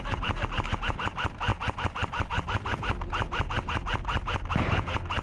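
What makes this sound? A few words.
airsoft gun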